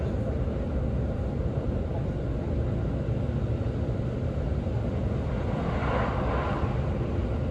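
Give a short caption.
Cabin running noise of an E531-series electric train at speed: a steady low rumble of wheels on rail with a faint steady hum.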